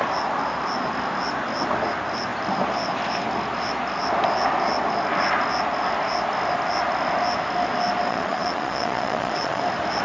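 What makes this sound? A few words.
cricket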